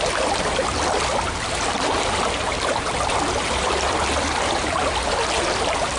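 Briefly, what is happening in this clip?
Water running steadily: a continuous trickling flow with many small splashes, unchanging throughout.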